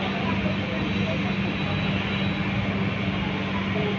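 Steady background noise with a constant low hum and faint, indistinct voices.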